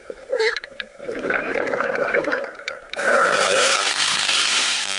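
Underwater sound picked up by a spearfisher's camera: spells of hissing breath and bubbling noise, with a few sharp clicks and a short squeak about half a second in.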